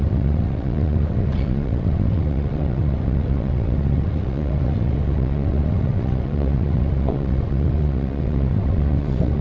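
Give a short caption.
Vallvidrera funicular car running along its track, heard from inside the cabin: a steady low rumble with a few faint high clicks.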